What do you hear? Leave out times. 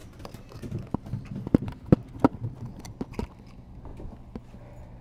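Dry dog kibble being handled for feeding: scattered, irregular sharp clicks and rattles of the hard pieces.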